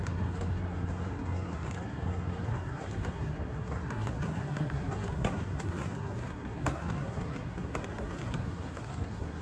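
Outdoor street noise: a steady low rumble with scattered light clicks and taps.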